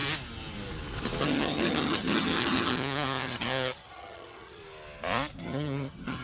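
Dirt bike engine revving hard, its pitch climbing and dropping with each throttle and gear change. About four seconds in the revs fall away for a second, then come back in several quick, sharp revs.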